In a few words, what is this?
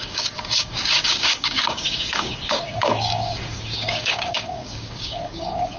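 machete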